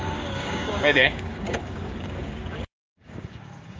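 Steady road and engine noise of a moving vehicle heard from on board. It cuts off abruptly near the end, leaving a brief silence and then a much quieter outdoor background.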